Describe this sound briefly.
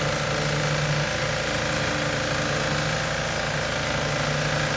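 Concrete-pouring machinery running steadily on a slab pour: a continuous engine drone with a low hum that comes and goes.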